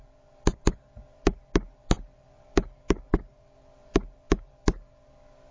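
Sharp, short clicks, about thirteen at uneven intervals, as numbers are keyed into an on-screen graphing calculator to add up a list of values.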